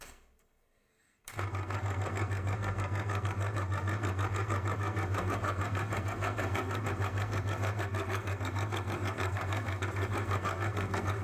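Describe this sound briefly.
A few light knocks.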